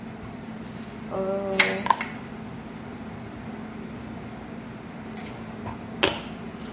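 A few sharp clinks of a small coffee cup and utensils against kitchenware while coffee ingredients are measured into a pot, a pair about two seconds in and two more near the end, over a faint steady low hum.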